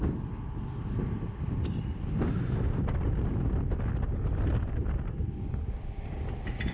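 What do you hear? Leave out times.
Wind buffeting the microphone as a steady low rumble.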